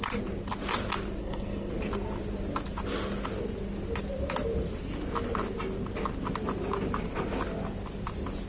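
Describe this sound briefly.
Young rabbit crunching small dry treat pieces held in fingers: several bursts of quick, sharp crunches.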